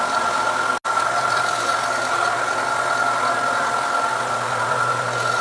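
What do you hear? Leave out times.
Floor buffer screening a Brazilian cherry hardwood floor before a recoat: a steady motor hum with a constant high whine, its dust-collection hose attached.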